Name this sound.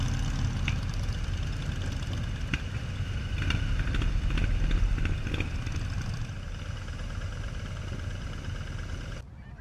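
motorcycle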